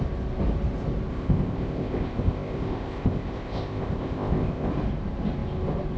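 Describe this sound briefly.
Cabin noise of a JNR-era electric local train running at speed: a steady rumble of wheels on the rails with a few steady tones running through it. The uploader takes the train for a 413 series EMU.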